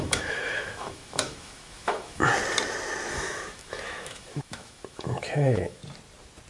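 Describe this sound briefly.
Vise-Grip locking pliers clamped onto a small steel pulley, pinching its axle to hold it in place: scattered metal clicks and knocks.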